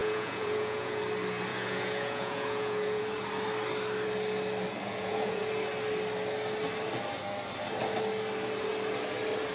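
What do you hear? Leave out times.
Bissell CleanView 8975 upright vacuum running on carpet. Its motor makes a steady whine over a rushing of air, swelling and easing a little as the cleaner is pushed back and forth.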